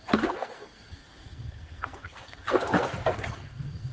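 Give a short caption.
A hooked fish splashing and thrashing at the water's surface as it is played on a fishing pole.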